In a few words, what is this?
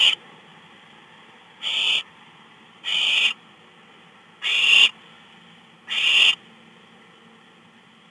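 barn owl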